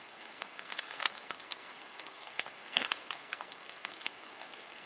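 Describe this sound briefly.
Wood campfire crackling: a soft steady hiss with scattered sharp pops at irregular intervals.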